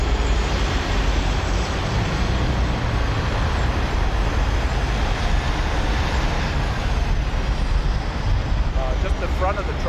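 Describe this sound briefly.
Steady low rumble of heavy vehicles and road traffic.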